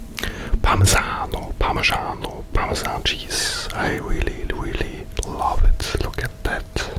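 Close-miked whispering, broken by short crisp clicks and handling noise as a small bowl of grated cheese is moved about, with two dull knocks, one about half a second in and a louder one about five and a half seconds in.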